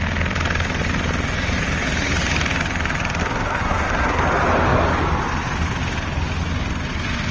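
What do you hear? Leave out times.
Helicopter's rotor and engine running steadily as it settles onto the ground and idles there.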